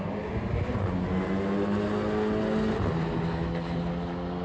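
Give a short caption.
Cars at full throttle in a drag race, engines rising in pitch as they accelerate, plausibly the Audi S3 and Cadillac CTS-V just called.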